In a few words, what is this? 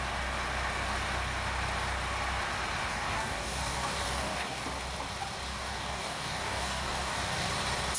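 dump truck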